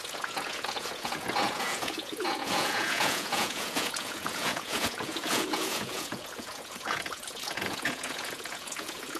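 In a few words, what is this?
pigeon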